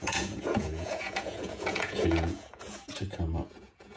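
Fingers handling a 3D-printed plastic charging station and its USB insert: a few sharp plastic clicks and taps, about two of them clear, with short fragments of a man's voice between them.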